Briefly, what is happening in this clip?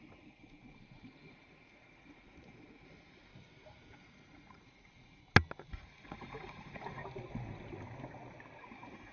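Underwater sound of a scuba diver breathing through a regulator.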